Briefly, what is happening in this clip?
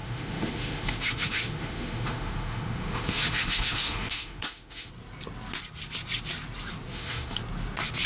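Hands rubbing and brushing across a wooden board in short scratchy spells. A few sharp wooden clicks and knocks come as the willow hearth board is handled and set down.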